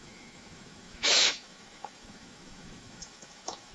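A person's single short, sharp breath noise about a second in, the loudest sound here, followed by a few faint computer keyboard clicks.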